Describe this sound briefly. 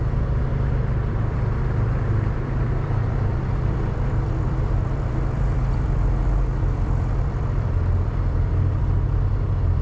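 Semi-truck diesel engine idling, a steady low rumble that holds unchanged throughout.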